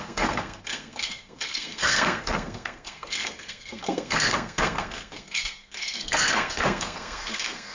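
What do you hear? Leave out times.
Old wooden loom working.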